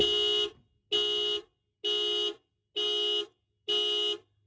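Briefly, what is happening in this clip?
Nissan Juke's car alarm going off.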